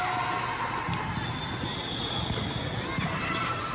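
Volleyball being struck during a rally: several sharp slaps of hands and arms on the ball, the loudest about two and a half seconds in, over steady crowd chatter and players' calls in a large hall.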